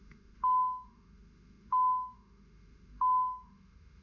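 Nissan 300ZX's dashboard warning chime sounding with the ignition switched on: three single dings about 1.3 seconds apart, each fading away, over a low steady hum.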